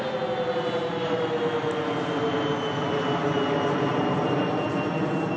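Bombardier CRJ-200 regional jet passing overhead, the steady noise of its two rear-mounted General Electric CF34 turbofans with a whine that slides slowly down in pitch as the jet flies away.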